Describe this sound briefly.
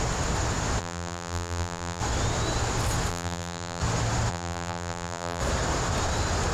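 Outdoor background: a steady low rumble under a steady high insect drone.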